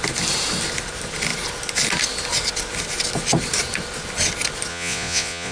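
Small metal clicks and taps of hands working on a chainsaw attachment for an angle grinder, fitting nuts onto the bar's clamping studs, with a couple of sharper clicks about one and a half and three and a half seconds in.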